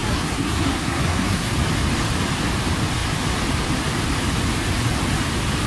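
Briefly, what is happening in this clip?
Rushing white water of the Waikato River at Huka Falls: a loud, steady, unbroken rush of churning rapids.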